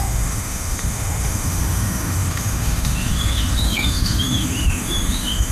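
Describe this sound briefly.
Outdoor ambience.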